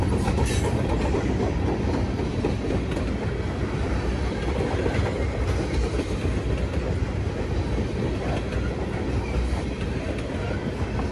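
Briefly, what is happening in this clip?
Mixed freight train's cars rolling past: a steady rumble of steel wheels on the rails, with the clack of wheels over rail joints.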